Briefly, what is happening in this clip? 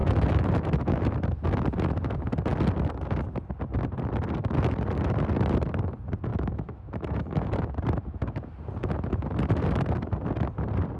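Wind buffeting the microphone: a loud, gusting rumble that rises and falls throughout.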